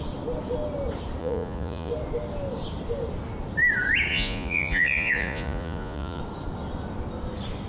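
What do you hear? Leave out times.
Birds singing.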